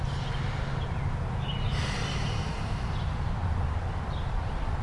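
Open-air background: a steady low rumble, with a faint hiss that swells about two seconds in and a few faint high chirps.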